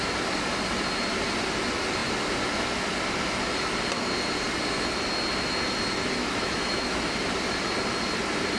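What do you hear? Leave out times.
Steady, even drone of air-conditioning plant machinery running, a dense noise with a thin high whine held over it.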